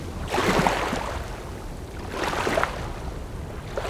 后沃海濱公園, Beigan Township - Tide
Sound of the waves, Small beach, Tide
Zoom H6 +Rode NT4
福建省, Mainland - Taiwan Border